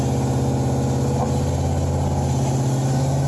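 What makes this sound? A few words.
buggy engine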